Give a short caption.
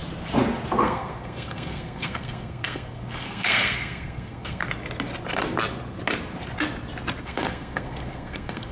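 Hard plastic side covers of a Grammer MSG65 seat being handled and fitted back onto the seat frame: an irregular string of sharp clicks, taps and clunks.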